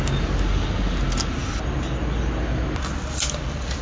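Clear plastic transfer film holding a vinyl number decal being handled and pressed onto a painted metal plate: soft crinkling and light finger taps, with one sharp click about three and a half seconds in, over a steady low hum.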